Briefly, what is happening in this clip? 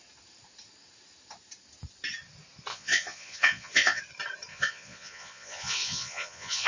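Masala frying in a metal kadai: a spoon stirring, scraping and clinking against the pan.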